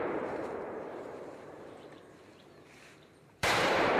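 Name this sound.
gunshot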